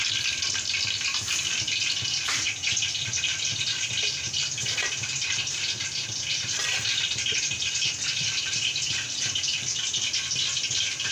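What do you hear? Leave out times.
Hot oil sizzling and crackling as food deep-fries in a kadai. A quieter hiss with scattered clicks comes first.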